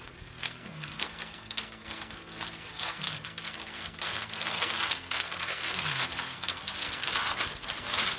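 Brown masking paper crinkling and rustling as it is handled, folded and pressed against a guitar body, with louder spells of rustling near the middle and again later on, over a faint steady low hum.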